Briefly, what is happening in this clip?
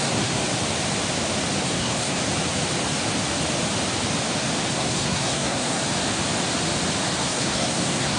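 Steady, loud rush of a wide multi-tiered waterfall pouring over rock ledges into a pool.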